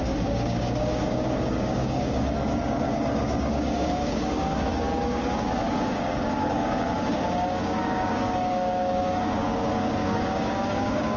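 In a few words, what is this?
diesel locomotive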